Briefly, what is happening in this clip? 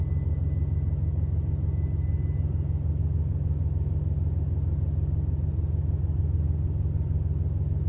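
Cabin noise inside a Tosa Kuroshio Railway 9640 series diesel railcar: a steady low engine and running rumble as the train slows into a station.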